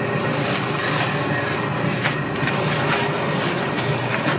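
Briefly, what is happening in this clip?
Restaurant kitchen at work: a steady rushing noise.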